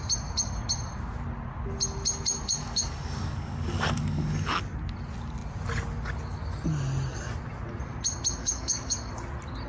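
Common blackbird giving rapid runs of sharp, high chink calls in three bursts of five or six notes: near the start, a little after one and a half seconds in, and near the end. This is the chinking a blackbird makes as it settles to roost at dusk.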